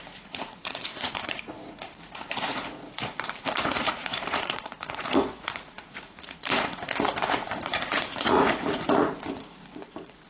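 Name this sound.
plastic bag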